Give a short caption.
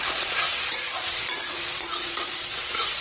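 Onion and capsicum pieces sizzling in oil in a steel kadai while a steel spatula stirs them.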